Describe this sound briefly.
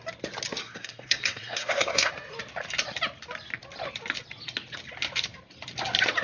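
Brahma and Rhode Island Red chickens clucking and calling.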